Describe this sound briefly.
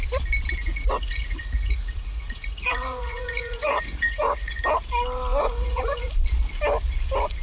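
Beagles giving tongue while hunting rabbit: short yips scattered through.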